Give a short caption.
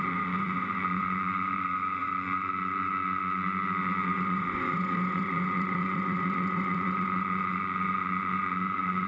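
A tricopter's three electric motors and propellers buzzing with a steady, high whine, heard close up from the camera on the aircraft.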